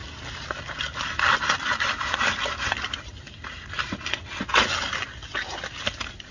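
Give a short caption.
Dry banana leaves and leaf sheaths rustling, crackling and scraping as they are gripped and pulled at on the trunk, in several bursts with short pauses between.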